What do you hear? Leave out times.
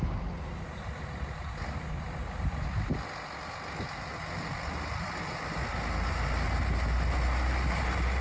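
DB class 641 diesel railcar pulling in along the platform, the running and wheel noise growing louder as it comes alongside.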